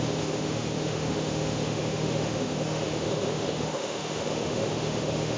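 Towing boat's engine running steadily, an even drone, over the hiss of the churning wake.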